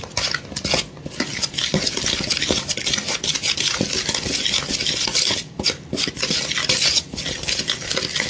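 Plastic whisk stirring dry cookie ingredients around a plastic mixing bowl: a steady scraping with repeated light clicks as the whisk knocks against the bowl.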